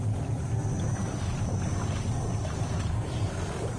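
Wind buffeting the microphone on an open shore, a steady, uneven low rumble.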